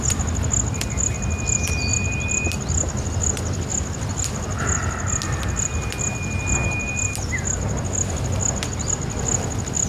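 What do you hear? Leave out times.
A high, rapidly pulsing insect trill runs on steadily.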